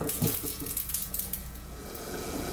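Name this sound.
pot lid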